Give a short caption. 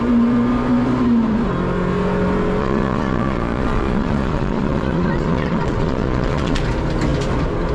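Rally car engine running hard, heard from inside the cockpit.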